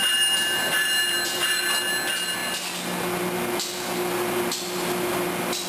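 A standing locomotive's steady hum with a high whine, and a few sharp metallic knocks about a second apart in the second half as the coupling gear between locomotive and car is handled.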